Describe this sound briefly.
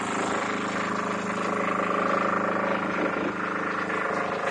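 KOOP KDF6500Q 6 kVA silent diesel generator running steadily inside its enclosed canopy.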